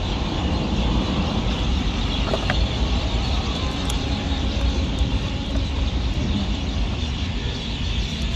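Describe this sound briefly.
Steady low background noise.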